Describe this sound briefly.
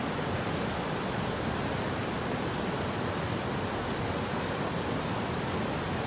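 River water rushing steadily over a low rocky cascade, an even, unbroken white-water noise.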